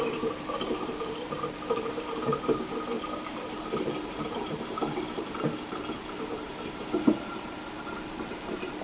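Fermented cabbage mash and liquid being poured from a glass jar into a mesh sieve over another glass jar: faint trickling and soft splattering with a few light clinks, and a small sharper knock about seven seconds in. A short voiced hum comes just after the start.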